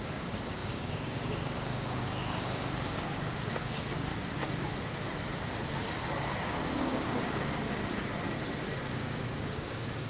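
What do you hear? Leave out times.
Steady outdoor background noise: a low rumble with a constant thin high-pitched whine above it, and a few faint clicks.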